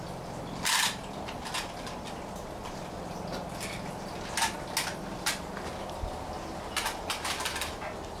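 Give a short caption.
Small plastic wind-up toy being wound by hand: short, irregular bursts of ratchet clicking as the winder is turned in spurts.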